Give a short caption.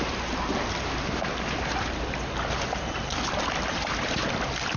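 Shallow river water running over stones, with splashing and sharp clicks of pebbles as a dog wades into the shallows.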